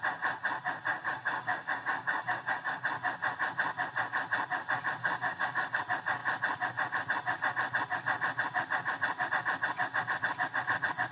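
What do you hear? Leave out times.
Dapol Terrier model steam locomotive's Howes sound system playing steam chuffs through its speaker in a fast, even rhythm.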